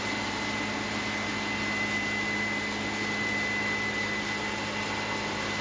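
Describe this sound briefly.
Case IH 7120 combine harvester running under load while cutting wheat: a steady, loud engine drone with a constant high whine over it.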